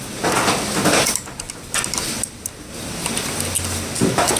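Irregular light clicks, taps and rustling as new electrolytic capacitors are handled and their leads pushed through the holes of a TV power supply circuit board.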